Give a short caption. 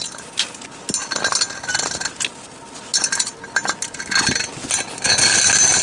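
Scattered light metallic clinks and taps as the fuel tank and its fittings are handled and fitted onto a Briggs & Stratton Model B engine.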